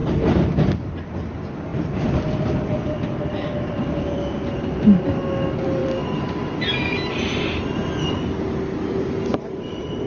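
R142A subway train running along open track, heard from inside the car: a steady rumble of wheels on rail, a few sharp clicks over rail joints, and thin high wheel squeals, strongest about two-thirds of the way through.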